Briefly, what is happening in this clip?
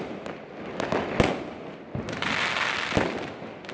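Many fireworks going off at once: aerial shells and firecrackers banging in quick, irregular succession.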